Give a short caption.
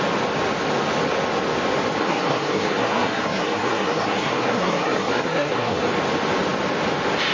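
Steady industrial machinery noise from a heavy-equipment assembly line.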